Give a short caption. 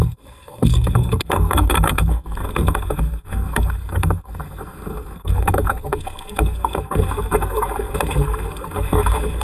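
Several rowers pulling wooden oars in an umiak on calm water: oars dipping and splashing with each stroke, with frequent short knocks, over a steady low rumble.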